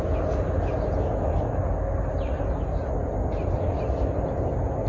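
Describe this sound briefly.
Wolfdogs play-fighting, panting and giving short vocal calls.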